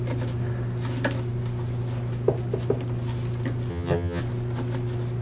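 Scattered faint plastic clicks and scrapes as a Kirby Generation vacuum's fill tube is twisted and screwed onto its plastic bag adapter, over a steady low hum.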